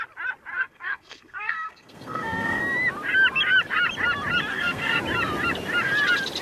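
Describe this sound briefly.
A flock of birds calling: a quick run of calls.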